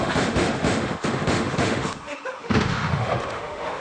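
Airsoft gun fired in a rapid string of shots at close range, with a short break a little over two seconds in before the firing resumes, and a person yelling as he is hit.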